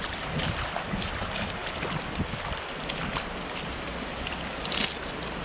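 Wind buffeting the microphone over the steady rush of shallow river water.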